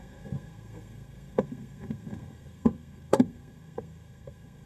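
A handful of separate sharp knocks and clicks, the loudest a close pair about three and a half seconds in, from a car jack being worked by hand at the base of a jammed boat pedestal seat post.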